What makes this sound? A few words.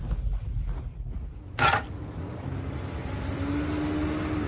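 knocks and hum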